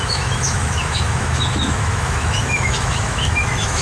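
Small birds chirping: short, scattered chirps throughout, over a steady low rumble.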